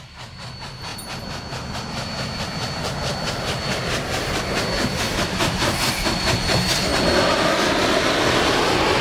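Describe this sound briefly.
Union Pacific 844 steam locomotive coming on at speed, its rapid exhaust beats growing louder over a heavy rumble of wheels and running gear.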